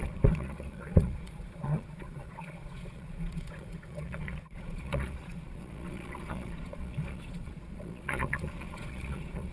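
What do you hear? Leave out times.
Choppy water slapping and splashing against a kayak's hull, with irregular sharper splashes through a steady low rumble of wind on the microphone.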